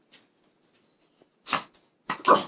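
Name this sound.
dog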